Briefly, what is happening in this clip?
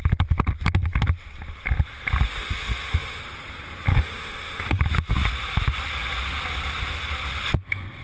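Wind rushing over a camera microphone in speed-flying flight. It starts quiet.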